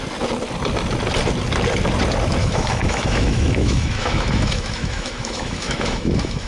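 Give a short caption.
Mountain bike riding dirt singletrack: tyre noise and a low rumble with many small clicks and rattles.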